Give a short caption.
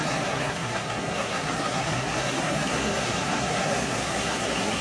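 Ford F250 pickup engine idling steadily.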